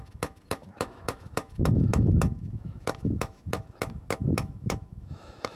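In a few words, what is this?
hammer and chisel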